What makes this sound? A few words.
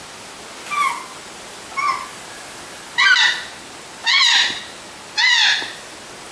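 parrot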